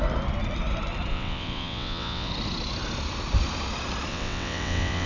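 Flywing Airwolf RC helicopter's electric motor and rotor spooling up on the ground, a whine that rises steadily in pitch as the rotor speed builds.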